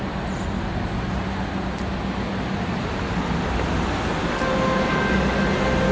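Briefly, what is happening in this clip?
Steady wash of city street traffic, growing slowly louder.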